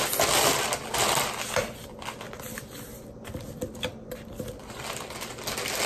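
Plastic mailer bag rustling and crinkling as it is handled, with a sharp tap a little under two seconds in; quieter for a few seconds, then rustling again near the end.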